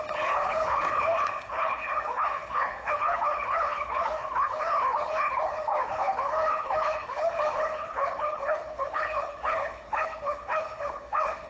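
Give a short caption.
A pack of beagles baying in full cry, many voices overlapping, as they run a rabbit's scent trail.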